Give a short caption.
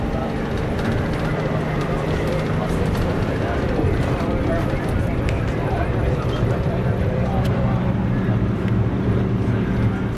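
Steady engine and road noise heard from inside a moving tour bus, with indistinct voices in the cabin.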